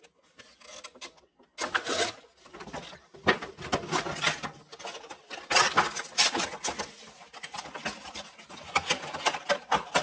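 Rigid clear plastic gift-set packaging and its cardboard box being handled and pulled apart, starting about two seconds in: a dense run of crackling and clicking plastic with scraping card.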